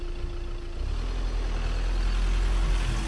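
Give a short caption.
Engines and tyre noise from the departing train and the road traffic at a level crossing.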